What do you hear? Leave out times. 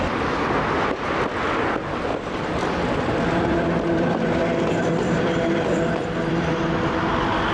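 Steam locomotive dressed as Thomas the Tank Engine running close past with its string of coaches: a loud passing-train rumble with wheels clattering over the rail joints.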